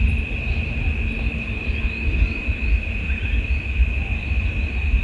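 Insects calling outdoors: one steady, unbroken high-pitched trill, under a fluctuating low rumble on the microphone.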